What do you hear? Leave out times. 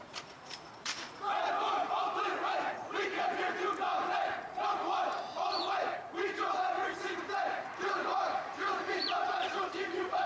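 An armed drill team chanting and shouting in unison in a steady rhythm.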